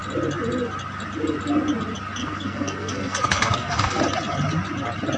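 A flock of Lal Sherazi pigeons cooing, many low coos overlapping throughout. A short rustle comes about halfway through.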